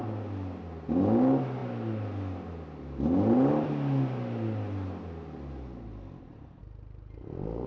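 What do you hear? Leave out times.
BMW M135i's turbocharged 2.0-litre four-cylinder through a Remus Race exhaust, revved in three sharp blips that each fall back.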